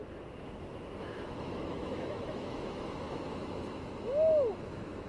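Ocean surf washing and breaking on the beach, a steady rushing noise. About four and a half seconds in, a short tone rises and falls once, louder than the surf.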